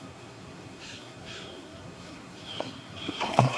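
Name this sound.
bird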